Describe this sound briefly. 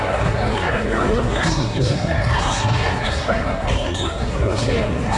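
A basketball being dribbled and bouncing on a hardwood gym floor, with players' sneakers squeaking, echoing in a large gymnasium.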